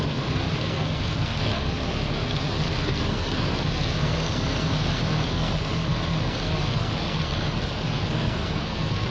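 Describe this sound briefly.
Heavy rain falling on a moving car, heard from inside the cabin, over the car's low engine rumble and tyres on the wet road.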